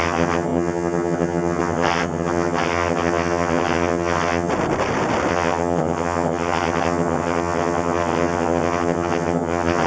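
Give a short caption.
Steady rush of wind buffeting the onboard GoPro microphone on a flying FPV Raptor RC plane, with the faint hum of its electric motor and propeller underneath.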